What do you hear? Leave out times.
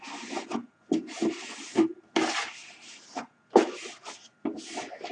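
A cloth rag rubbed and wiped over a two-stroke engine crankcase half in many short, irregular strokes, clearing out the last metal filings.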